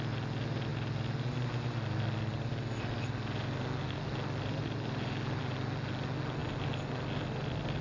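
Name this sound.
drone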